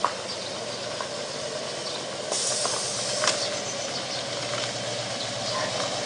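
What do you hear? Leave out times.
Harley-Davidson Road King's V-twin engine running at low speed some way off, under a steady hiss, with small clicks.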